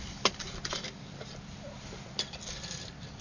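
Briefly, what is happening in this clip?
Steel tape measure being drawn out and handled along a timber post: scattered light metallic clicks and short rattles.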